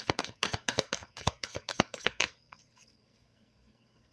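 A tarot deck being shuffled by hand in a quick run of card clicks and slaps, as cards are mixed to draw a clarifier card. The shuffling stops about two and a half seconds in.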